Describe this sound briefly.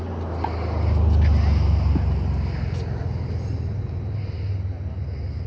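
Tennis balls hit by a racket and bouncing on a hard court.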